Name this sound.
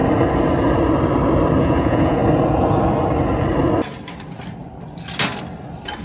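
gas torch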